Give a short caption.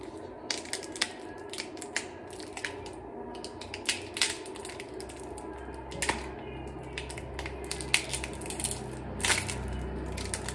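Plastic wrapper of an Oreo biscuit packet crinkling and crackling in the hands as it is opened, a string of irregular sharp crackles.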